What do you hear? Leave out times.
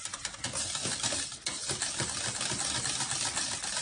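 A whisk beating grated Parmesan into a thick béchamel sauce in a saucepan. Its wires rattle and tap against the pan in rapid, irregular clicks.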